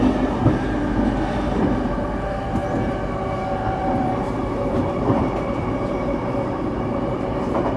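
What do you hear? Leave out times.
Running sound inside a JR East E233 series electric commuter train at speed: a steady hum of motors and wheels on rail, with a few sharp knocks over rail joints.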